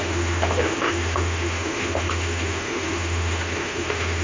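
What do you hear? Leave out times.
Tomato-and-ginger masala sizzling in hot oil in a kadai: a steady hiss with small pops and crackles now and then, over a low hum.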